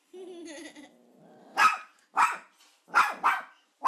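Small Maltipoo dog barking, five short sharp barks in the second half, two of them in quick succession.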